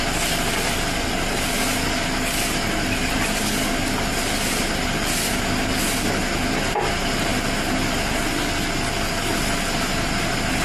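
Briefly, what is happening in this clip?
Broom sweeping dry leaves across concrete in short, repeated swishing strokes, over a steady low hum.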